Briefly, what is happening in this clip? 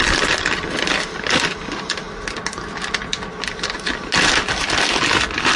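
Clear plastic zip bag crinkling in irregular bursts as hands handle and work at it, with the coiled power cords inside shifting.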